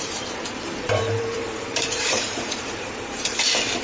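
Soaked rice tipped from a steel plate into a steel cooking pot, the plate knocking the pot with a brief metallic ring about a second in, then a spoon clattering and scraping as the rice is stirred into the chicken masala, over a faint sizzle.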